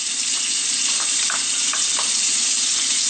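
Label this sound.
water tap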